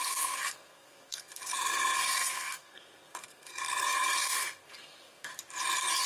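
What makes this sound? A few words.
knife sharpening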